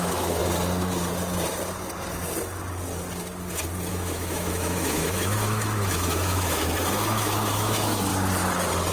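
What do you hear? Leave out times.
Mowrator S1 remote-controlled lawn mower cutting long grass.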